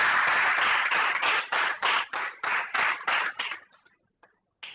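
Audience applauding: dense clapping that thins out about a second in to scattered single claps, about three a second, and dies away.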